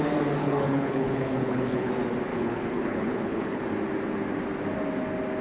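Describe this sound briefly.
Metro train's traction motors whining down in pitch as it brakes to a stop at the platform, settling into a steady electrical hum.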